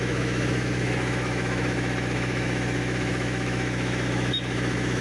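An engine idling with a steady, even hum that does not change in speed, broken by a brief dropout about four and a half seconds in.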